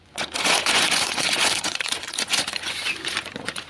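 Plastic snack packet crinkling as it is handled and opened, an irregular crackle that starts about half a second in.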